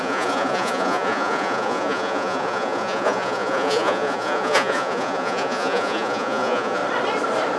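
Melbourne tram running along its rails: a steady rolling rumble of wheels on track with a steady high hum, and a couple of sharp clicks about halfway through.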